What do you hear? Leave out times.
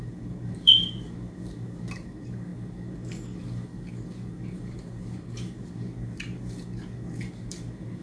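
Close-up eating sounds from someone eating saucy chicken wings by hand: small lip smacks, chewing and finger-licking clicks over a steady low hum.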